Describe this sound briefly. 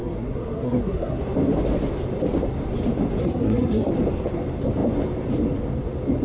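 Alstom X'Trapolis electric suburban train running on the line, heard from on board: a steady low hum and rumble with irregular knocks and clicks from the wheels on the track.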